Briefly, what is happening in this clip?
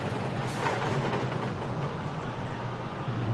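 Heavy truck's diesel engine idling steadily with a constant low hum.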